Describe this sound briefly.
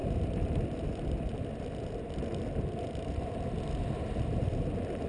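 Kite buggy rolling fast over firm beach sand: a loud, steady, low rumble of wind buffeting the buggy-mounted camera's microphone together with the wide tyres running on the sand.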